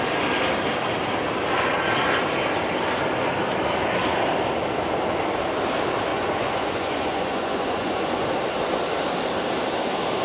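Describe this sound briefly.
Airbus A320 jet engines at takeoff power: a loud, steady jet noise through the takeoff roll and climb-out.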